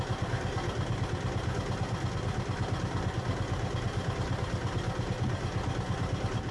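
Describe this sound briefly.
A boat's engine running steadily, with a strong low hum and a fast, even throb.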